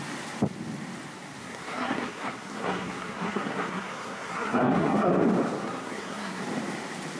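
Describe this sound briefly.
Thunder rumbling during an approaching thunderstorm, over a steady rushing noise.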